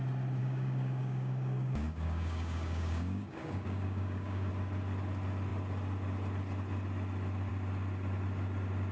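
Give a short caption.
New Holland crawler combine harvester's diesel engine running steadily with a strong low hum.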